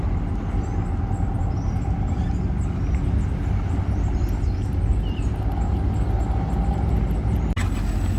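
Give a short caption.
Steady low rumble of road traffic.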